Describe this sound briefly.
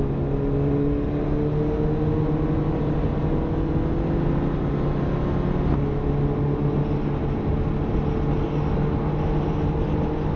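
Suzuki Hayabusa's inline-four engine running at speed on the road, heard from the rider's seat under wind rush.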